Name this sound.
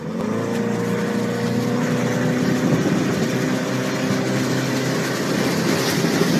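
outboard motor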